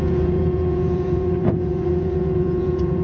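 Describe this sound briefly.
Jet airliner engines at taxi power heard inside the cabin: a steady whine over a low rumble.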